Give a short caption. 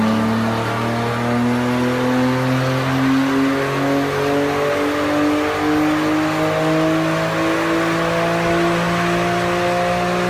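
Tuned Porsche 911 Turbo S twin-turbo flat-six on a chassis dyno during a power run: running at a steady low speed.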